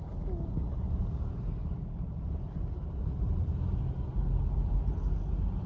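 Steady low rumble of a car driving, heard from inside: engine and road noise, growing heavier about four seconds in.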